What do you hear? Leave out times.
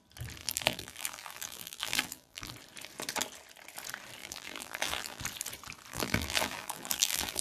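Foam-bead slime, clay and clear slime being squeezed and kneaded by hand: a stream of irregular crackles, crunches and crinkles.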